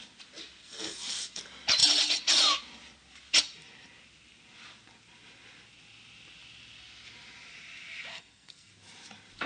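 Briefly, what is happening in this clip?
Hand oil pump and hose at work filling a gearbox with gear oil from beneath: scattered clicks and knocks of the pump and fittings.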